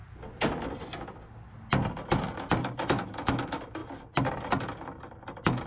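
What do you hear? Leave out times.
Rebar being tapped into an epoxy-filled hole drilled in the existing wall: a single knock.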